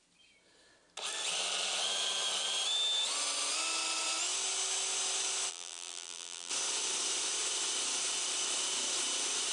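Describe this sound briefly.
Power drill boring a 3/8-inch counterbore into a wooden board with a Forstner bit.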